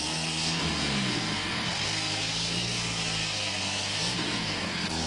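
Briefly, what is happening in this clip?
A loaded truck's engine revving repeatedly, its pitch rising and falling again and again, as it strains to get across a broken stretch of dirt road; the attempt fails.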